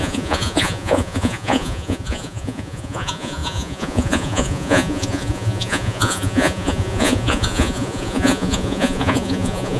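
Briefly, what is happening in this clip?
Close-miked eating sounds: chewing fried noodles, with many sharp crisp crunches and clicks of a fork against the plate.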